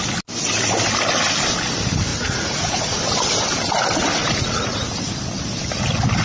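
Someone wading through shallow flood water and dense grass in rubber waders: water and vegetation swishing and trickling with each step. A brief cut to silence about half a second in.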